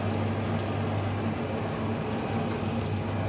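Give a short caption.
Miele G5500 SCI built-in dishwasher running a wash cycle: a steady low hum from its pump with water swishing inside.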